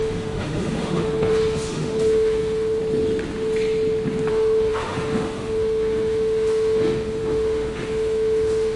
Berlin, Hamburger Bhf, exhibition - berlin, hamburger bhf, exhibition
Inside the left wing of the exhibition building on the first floor. The sound of the Ikeda exhibition db and visitors walking around - here the white room.
soundmap d - social ambiences, art places and topographic field recordings
Invalidenstraße, Berlin, Germany, 7 February 2012